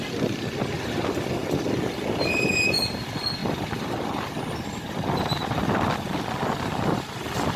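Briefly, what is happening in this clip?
Motor vehicle running along a road, engine and road noise.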